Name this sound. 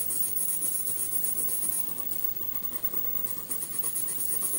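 pencil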